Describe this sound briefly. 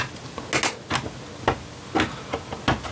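Plastic snap clips of an ASUS Vivobook X415EA laptop's base cover clicking loose as a plastic pry tool works along the edge.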